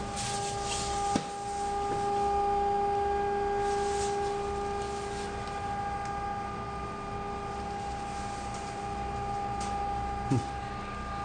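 Steady machinery hum in a diesel generator room, with several constant pitched tones over a low drone, and a couple of brief knocks, about one and a half seconds in and near the end.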